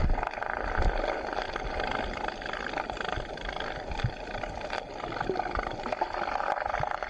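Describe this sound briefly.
Muffled underwater noise picked up by a submerged camera in a fishing net full of fish: a steady rushing hum with a few dull low knocks.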